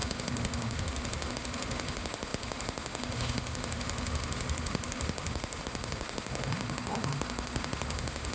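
An in-line spark tester on a plug wire snaps in a rapid, steady train as the ignition coil fires through it, over a Toyota engine running. It is a spark test of the DIS ignition, checking whether the coil is weak.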